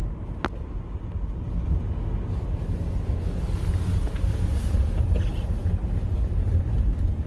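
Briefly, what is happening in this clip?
Steady low road rumble of a car being driven, heard from inside the cabin.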